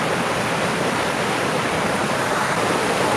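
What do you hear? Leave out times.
Steady rushing of a small waterfall: water pouring in white water over a low rock shelf.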